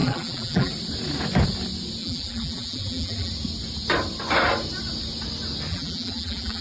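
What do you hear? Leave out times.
A steady high chirring of insects, likely crickets, runs throughout.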